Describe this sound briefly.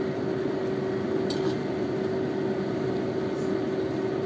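A metal spoon stirs bamboo shoots and coconut milk in a wok, giving wet squelching and scattered light clinks of the spoon against the pan, over a steady hum.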